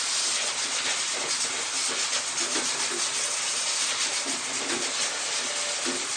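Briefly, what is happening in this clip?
Corded electric grooming clippers running, the blade shearing through a Husky's thick double coat with a steady hiss.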